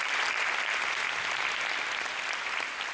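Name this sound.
audience applause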